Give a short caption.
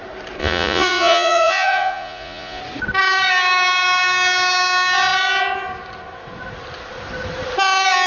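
Horns of several different trains, diesel locomotives and electric multiple units among them, sounding in a string of short and long blasts. Many are multi-note chords.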